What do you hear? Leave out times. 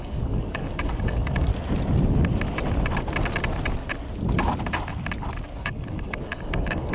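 Mountain bike ridden fast over rough dirt trail: wind rumbles on the microphone while the bike gives off a dense run of rapid clicks and rattles over the bumpy ground.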